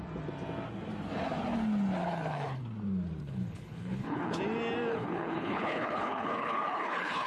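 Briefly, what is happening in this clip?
Drifting cars: engines revving up and dropping back again and again under a haze of skidding tyres. A long high tyre squeal is held through the latter half.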